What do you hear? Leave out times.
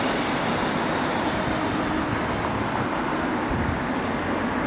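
Electric multiple unit passing close by on the tracks.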